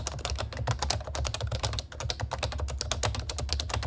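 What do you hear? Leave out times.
Continuous typing on an HHKB Pro Classic keyboard with Topre electrostatic capacitive switches: a dense run of muted, bassy keystrokes, broken by a few brief pauses.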